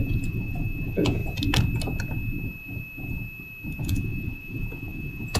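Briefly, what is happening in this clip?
Typing on a computer keyboard: irregular key clicks.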